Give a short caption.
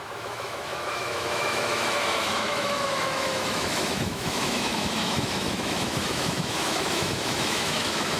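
Class 66 diesel freight locomotive approaching and passing close by, its engine note falling in pitch as it goes past.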